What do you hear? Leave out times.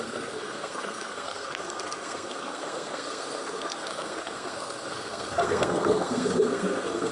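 Scuba regulator breathing recorded underwater.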